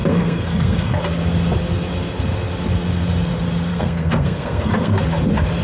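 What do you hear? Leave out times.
Steady low mechanical hum from a low-bed trailer's hydraulic ramp system running. The hum breaks off briefly a couple of times, with scattered metal clicks and knocks.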